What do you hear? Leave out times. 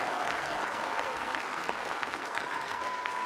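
Large crowd applauding, a dense steady clatter of many hands clapping that slowly dies down.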